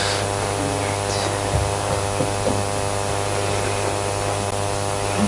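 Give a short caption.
Steady electrical mains hum and buzz picked up through the microphone line.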